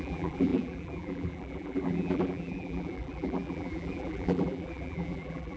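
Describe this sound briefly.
Inside an electric commuter train: the motor whine slowly falls in pitch as the train slows for a station.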